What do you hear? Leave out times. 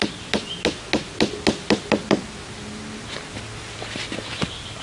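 Stakes being hammered into sandy ground with a hatchet.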